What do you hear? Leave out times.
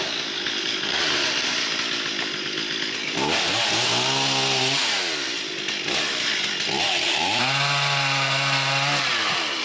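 Chainsaw cutting through a fallen tree trunk, in two long cuts with its engine pitch wavering up and down under load.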